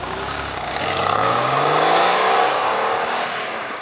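Porsche 911 Carrera 2S flat-six engine accelerating away from a standstill, its note climbing in pitch. It is loudest about two seconds in, then fades as the car pulls away.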